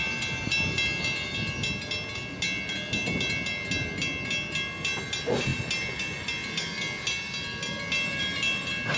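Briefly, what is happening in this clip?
Covered hopper cars of a potash freight train rolling past, their wheels clattering on the rails, over a steady high ringing.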